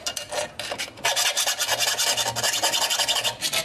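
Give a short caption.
Small hand file rasping back and forth in a freshly drilled hole in a car's A-pillar trim piece, smoothing the edge so it won't cut the rubber grommet.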